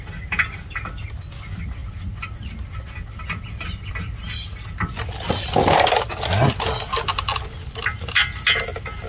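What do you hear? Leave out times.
Scattered light metal clicks and knocks as a truck's rear brake caliper assembly is fitted and its bolts started by hand.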